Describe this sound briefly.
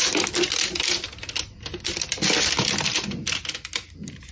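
Cardboard packaging and plastic wrap being handled and opened.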